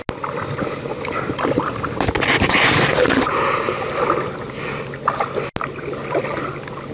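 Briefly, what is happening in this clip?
Water lapping and splashing against a kayak.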